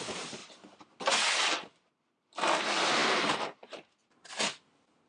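Large cardboard shipping boxes being dragged and slid against each other: a few long, rough cardboard scrapes, each about a second, with a shorter one near the end.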